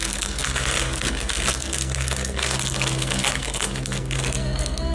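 Thin plastic snack-cake wrapper crinkling and crackling in the hands as it is torn open and the cake is pulled out, a dense run of small crackles.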